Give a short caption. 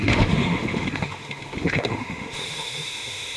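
Scuba regulator breathing underwater.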